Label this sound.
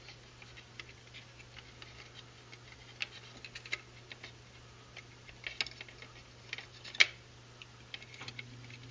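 plastic case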